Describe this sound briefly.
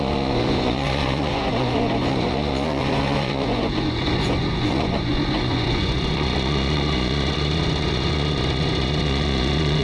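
Small open-wheel race car's engine, heard from on board, revving up and down repeatedly as the car accelerates and slows.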